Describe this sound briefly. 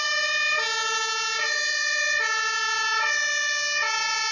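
Fire engine's two-tone siren sounding, switching steadily back and forth between a high and a low pitch, with a steady high tone held underneath.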